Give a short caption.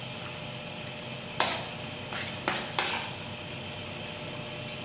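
Metal spoon clinking and scraping against a dinner plate.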